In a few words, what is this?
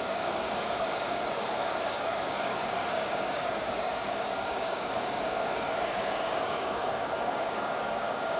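hair dryer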